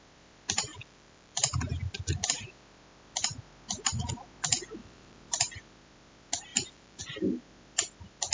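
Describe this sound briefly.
Computer keyboard typing and mouse clicks: faint, irregular clicks, some in quick runs, with a few soft low thumps among them.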